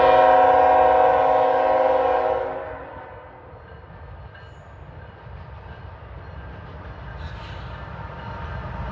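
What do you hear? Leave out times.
A CSX freight train's locomotive air horn sounds five blasts as the train approaches and passes.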